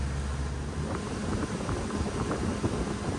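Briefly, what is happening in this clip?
Outboard motorboat under way: a steady engine drone whose pitch shifts a few times.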